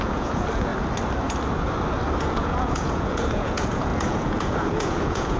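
Busy city sidewalk ambience: a low street rumble and the murmur of passing voices. From about two and a half seconds in comes a regular run of sharp clicks, about two and a half a second, of hard-soled footsteps on the pavement.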